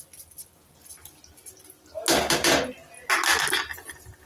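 A metal ladle scraping and clinking against a steel kadhai while stirring salt into a simmering spinach-and-potato curry: two short strokes about a second apart, starting about two seconds in after a near-silent start.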